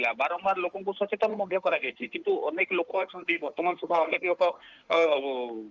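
A news correspondent speaking in Odia over a telephone line, the voice thin and narrow as through a phone. Talk runs steadily, with a long drawn-out vowel near the end.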